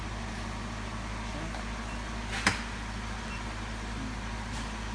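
Steady low hum of a portable picosecond laser machine running, with one sharp click about two and a half seconds in.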